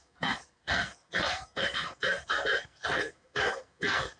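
Footsteps of a person walking on a brick-paved path, an even pace of about two steps a second.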